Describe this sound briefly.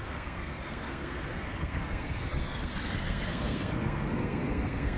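Wind buffeting the microphone with a heavy low rumble, over the sound of cars passing on the road.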